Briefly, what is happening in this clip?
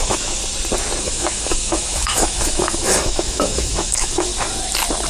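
Close-up chewing of a mouthful of rice with stir-fried pickled mustard greens, bamboo shoots and cured pork: soft wet chewing broken by small crunches and clicks.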